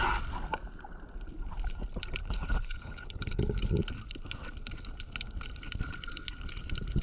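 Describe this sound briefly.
Underwater sound of a coral lagoon while snorkelling: water gurgling and sloshing, with a low rumble and a scatter of sharp clicks.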